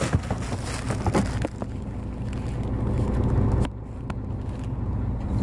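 Hino 500 truck's diesel engine idling steadily, heard from inside the cab. A few light knocks come in the first second and a half.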